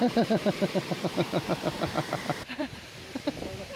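A woman laughing hard: a long run of quick, rhythmic laughs, each dropping in pitch, that weaken and die away near the end.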